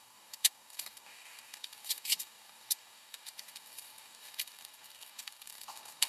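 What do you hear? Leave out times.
Scattered light metallic clicks and clinks of hand tools and engine parts as pistons and connecting rods are fitted into a BMW M54 engine block.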